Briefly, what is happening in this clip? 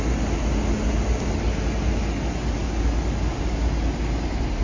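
Steady low rumble of a running vehicle, even throughout with no distinct events.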